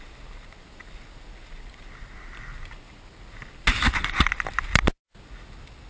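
Handling noise in a kayak: faint, then about four seconds in a loud burst of rattling and knocking lasting about a second, ending in two sharp knocks.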